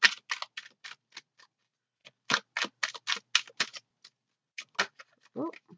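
A deck of tarot cards being shuffled by hand, the cards clicking against each other in quick runs: one burst at the start, a second after a short pause, and a few more clicks near the end.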